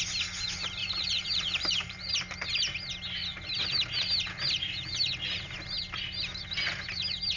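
A brood of young chicks peeping constantly: many short, high, falling peeps overlapping several times a second.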